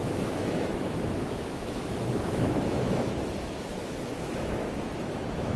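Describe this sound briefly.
Ocean surf.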